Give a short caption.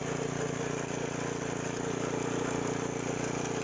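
Red rear-tine gasoline rototiller running steadily, its small engine under load as the tines work garden soil.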